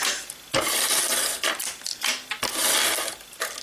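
Paper-craft handling sounds: two rasping, scraping strokes about a second each, with sharp clicks between and around them, as a card is worked against a cutting mat with a handheld craft tool.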